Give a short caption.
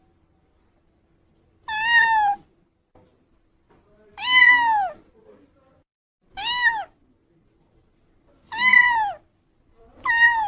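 Domestic cat meowing again and again.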